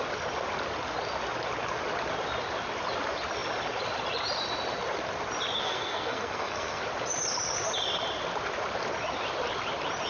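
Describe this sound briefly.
Steady rush of running water, with short, high bird chirps, some sliding downward, scattered throughout.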